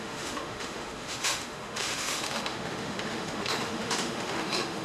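Butcher's knife work on raw beef: cutting and scraping meat off the bone, with scattered sharp knocks and clicks of the knife and meat against the board.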